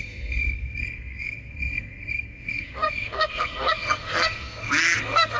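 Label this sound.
honking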